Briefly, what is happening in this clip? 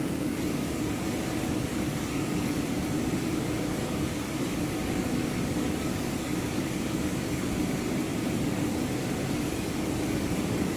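Palm oil mill machinery running, with a large rotating drum turning over a conveyor trough: a steady, loud industrial din with a low hum that does not change.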